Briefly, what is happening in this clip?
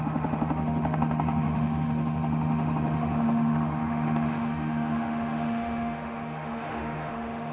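Helicopter running in flight, heard from aboard: a steady engine and rotor hum with a rapid, even chop from the rotor blades.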